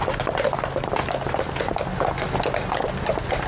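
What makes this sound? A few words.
horse hooves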